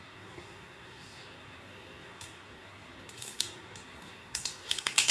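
Clear protective plastic film being peeled off a new smartphone, crinkling and crackling in short bursts that start past halfway and are loudest near the end.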